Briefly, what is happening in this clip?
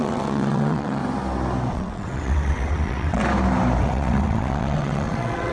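Street traffic: vehicle engines running and passing.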